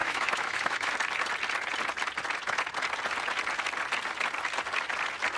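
A crowd applauding: many people clapping steadily and densely.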